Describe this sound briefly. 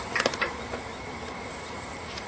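Honeybees buzzing steadily around their disturbed wild hive.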